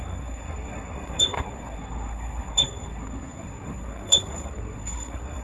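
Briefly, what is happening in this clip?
Ground squirrel giving its repeated alarm call.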